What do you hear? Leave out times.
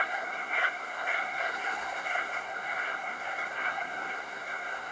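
Crested auklets calling close up over a dense chorus of a colony.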